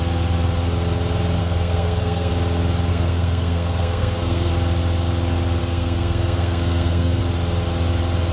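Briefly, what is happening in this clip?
Single-engine Cessna's piston engine and propeller running steadily in flight, heard from inside the cockpit as a loud, even drone with rushing air over it.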